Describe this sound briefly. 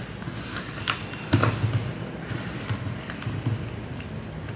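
A hand squishing raw prawns through a thick egg-white and flour masala paste in a steel bowl, making irregular wet squelches.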